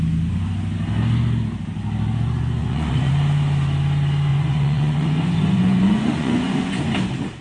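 Off-road vehicle engine pulling under load on a trail, its revs rising steadily before the sound drops away abruptly about seven seconds in.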